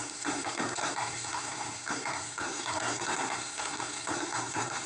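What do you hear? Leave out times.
Wooden spatula stirring and scraping in a stainless-steel kadai of shallots and curry leaves frying in oil.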